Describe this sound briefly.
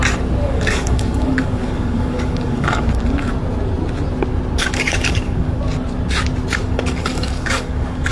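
Crunching footsteps and scraping on a gritty dirt road as an old car tyre is rolled and dragged along.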